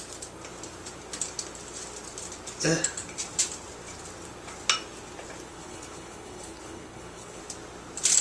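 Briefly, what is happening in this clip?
A silicone spatula scraping and knocking against a mixing bowl as sticky, risen bread dough is worked out of it onto a foil-lined baking sheet: scattered short clicks and light knocks.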